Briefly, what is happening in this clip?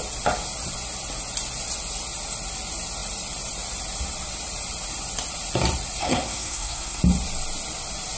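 Oil and food sizzling steadily in a frying pan, with scattered knocks and clunks of a bottle, jar and utensils being handled and set down.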